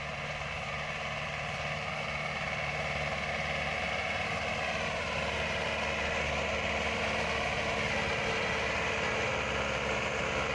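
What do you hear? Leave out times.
Tractor diesel engine running steadily under load while pulling a disc harrow through ploughed soil. It grows steadily louder as the tractor comes close.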